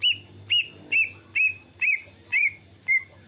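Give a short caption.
Caged green leafbird (cucak ijo) singing its mimicked kedasih (plaintive cuckoo) call: runs of clear whistled notes stepping down in pitch, alternating with quick runs of higher notes.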